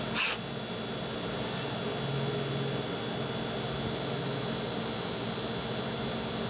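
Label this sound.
cat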